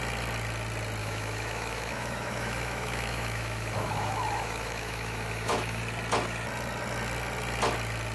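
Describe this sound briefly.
Tractor diesel engine running steadily, an engine recording laid over the toys.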